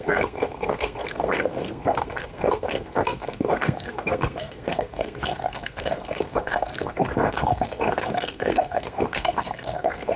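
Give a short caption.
Close-miked chewing of a hamburger-shaped gummy candy: a continuous run of small, irregular mouth clicks and smacks.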